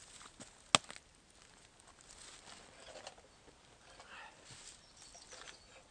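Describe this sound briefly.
Footsteps and rustling in dry heath and brush as a hiker with a heavy backpack climbs over rocks and sits down.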